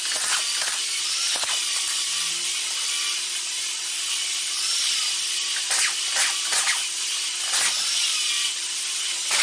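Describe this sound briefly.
Garage tool noise.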